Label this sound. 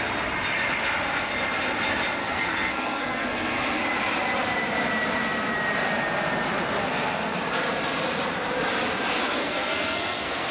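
jet airliner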